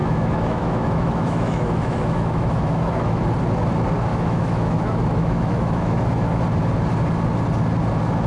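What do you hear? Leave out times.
Steady drone of a bus engine with tyre and road noise, heard from inside the passenger cabin while travelling at speed on a dual carriageway.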